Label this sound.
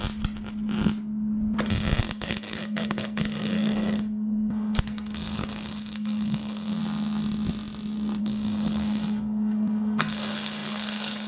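welder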